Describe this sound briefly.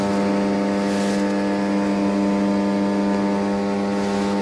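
Steady electrical hum of machinery, a drone of several tones at once.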